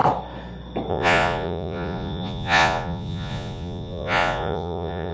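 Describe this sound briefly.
A man's heavy breathing from exertion after push-ups.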